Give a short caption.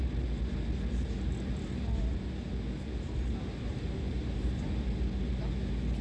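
Steady low rumble and hum inside the cabin of a vehicle moving slowly across an airport apron.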